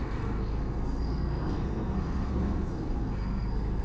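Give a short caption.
City bus on the move, heard from the driver's cab: a steady low engine and road rumble.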